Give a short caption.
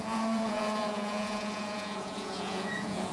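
Saloon race cars passing one after another at speed, their engines revving up and dropping back through the gears with loud exhaust notes.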